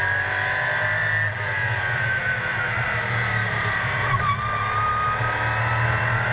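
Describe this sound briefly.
Sportsman stock car's engine heard from inside the cockpit, its note rising in pitch down each straight and dropping sharply as the driver lifts off for the turns, lap after lap.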